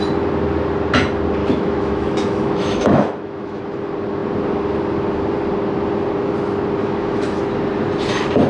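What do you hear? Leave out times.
Harley-Davidson Shovelhead front fork leg worked up and down by hand: the inner tube slides stiffly in its slider, with a handful of irregular metallic clunks.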